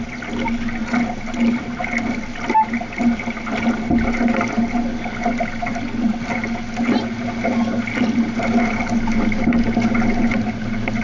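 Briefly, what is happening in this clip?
Outrigger canoe moving through choppy water under paddle, with paddles splashing and water washing along the hull, and irregular sharp splashes and knocks throughout.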